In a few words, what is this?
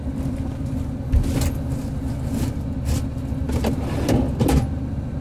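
truck engine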